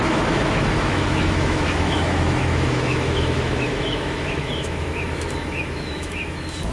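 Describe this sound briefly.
Steady low outdoor rumble, like distant road traffic.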